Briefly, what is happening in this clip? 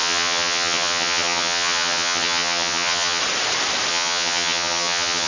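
Steady rain falling on a wet road, an even hiss.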